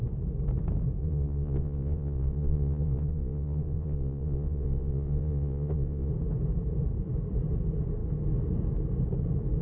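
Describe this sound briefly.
Steady low rumble of wind buffeting the microphone and road noise from a road bike ridden fast in a team time trial, with a few faint clicks early on.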